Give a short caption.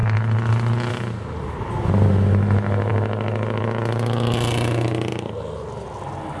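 Scania 164 580's V8 diesel on open exhaust pipes, running loud under load, its note rising and falling several times as the revs climb and drop.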